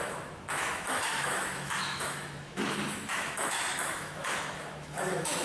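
Table tennis ball being hit back and forth in a chopping rally: sharp clicks off the bats and bounces on the table, about one every half second, echoing in a large hall.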